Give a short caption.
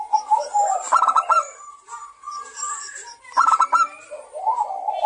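Zebra dove (Bangkok-type perkutut) singing: about ten cooing phrases with short pauses between them, each a lower warbling coo run into a quick stuttering burst of higher notes.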